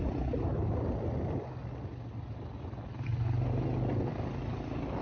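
Quad bike (ATV) engine running while riding. The engine note drops about one and a half seconds in as the throttle eases off, and picks up again about three and a half seconds in.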